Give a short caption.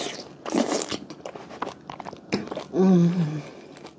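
Close-miked eating sounds of a soft, chewy fruit mochi filled with hallabong citrus.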